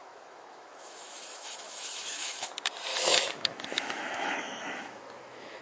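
A gust of wind hissing, swelling about a second in and dying away near the end, with a few light clicks in the middle.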